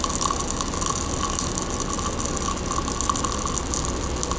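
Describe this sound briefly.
Pop Rocks popping candy crackling in an open mouth: a steady crackle of many tiny pops, with a few louder ones.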